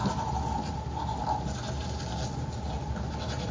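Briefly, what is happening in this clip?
Two people brushing their teeth with manual toothbrushes: faint, steady scrubbing over a low background hum.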